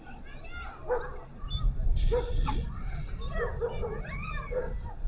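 A dog barking and yipping in short calls, in two clusters. Wind rumbles on the microphone from about one and a half seconds in.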